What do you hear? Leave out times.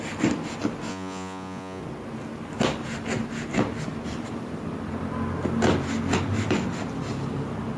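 A kitchen knife slicing through a rolled filo-pastry log with a tahini and walnut filling, each cut ending in a sharp click as the blade meets the hard tabletop: about a dozen clicks at uneven intervals.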